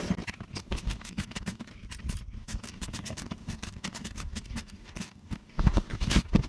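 Ratchet with a 10 mm socket clicking rapidly and fairly evenly as an under-engine tray bolt is undone, with a few heavier knocks near the end.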